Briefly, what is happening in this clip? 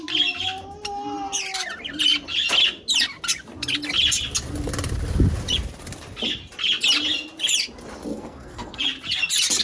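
Budgerigars chattering: rapid high chirps and warbles, with a low call repeating steadily underneath and brief flutters of wings.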